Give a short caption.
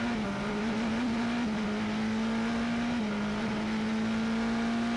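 Glickenhaus 007 LMH's twin-turbo V8 heard from inside the cockpit at racing speed, its note jumping in steps as gears change.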